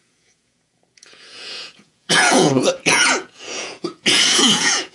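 A man coughs: a breath about a second in, then a fit of several loud coughs in quick succession from a little past two seconds. The coughing comes from a lingering cold in his throat, made worse by smoking a cigar.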